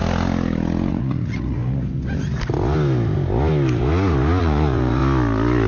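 Yamaha YZ125 two-stroke engine running at a steady note while the bike lies fallen. About two and a half seconds in it starts revving up and down again and again as the bike gets going, with a few clattering knocks just before.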